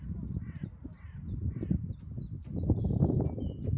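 Wind rumbling on the microphone, growing louder in the last second, with birds calling over it in a string of short chirps and thin whistles.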